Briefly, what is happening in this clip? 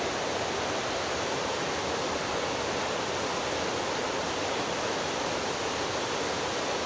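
Steady rush of a mountain river flowing over rocks, even and unbroken.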